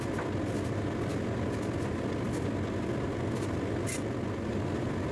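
Steady low rumble of a gas stove burner under a pan of papaya atchara cooking in vinegar, with a few faint pops.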